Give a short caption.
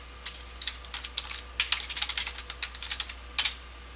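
Typing on a computer keyboard: quick runs of key clicks as a new password is entered and retyped at a Linux terminal prompt.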